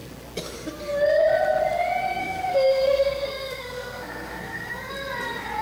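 An organ begins playing about a second in, holding slow sustained chords that move in steps from one chord to the next. A short knock comes just before it.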